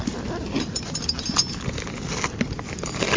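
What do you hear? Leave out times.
A climber moving about on rocky ground and handling gear: irregular clicks, scrapes and crunches.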